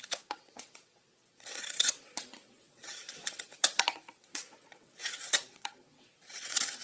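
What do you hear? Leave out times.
Hook knife shaving pale wood.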